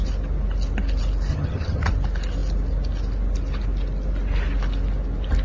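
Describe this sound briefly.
A dog chewing food: scattered faint clicks and smacks over a steady low hum.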